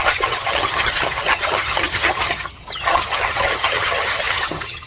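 Water trickling and splashing as mud is rinsed off a toy, pausing briefly just under three seconds in.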